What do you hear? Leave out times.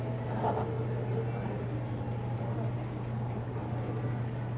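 Coin-operated boat kiddie ride's drive motor running with a steady low hum as the ride rocks.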